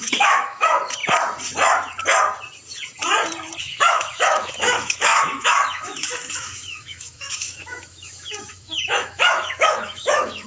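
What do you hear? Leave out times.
Farmyard animals calling.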